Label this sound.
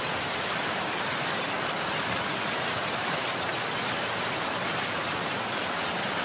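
rain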